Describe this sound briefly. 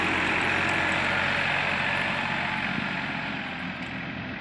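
Massey Ferguson 6028 mini tractor's three-cylinder 1318 cc diesel engine running as the tractor is driven in tight turns.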